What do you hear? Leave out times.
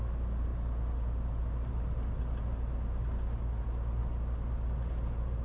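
MAN TGX 18.440 lorry driving along at steady speed: a continuous deep engine drone with road and tyre noise.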